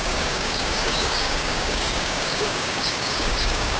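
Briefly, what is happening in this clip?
Outdoor ambience under trees.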